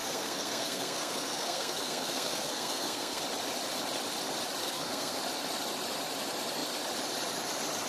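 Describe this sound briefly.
A small rocky mountain stream rushing down a series of little cascades: a steady, unbroken rush of white water.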